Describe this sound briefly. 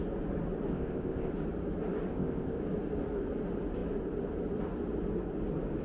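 Metro train running through a tunnel, heard from inside the passenger car: a loud, steady rumble of wheels and running gear.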